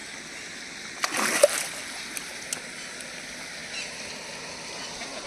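A hooked snakehead fish splashes once at the water's surface about a second in, a brief splash of about half a second.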